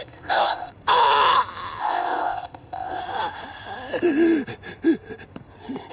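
A man groaning and gasping in pain, with a long loud cry about a second in and shorter moans after it.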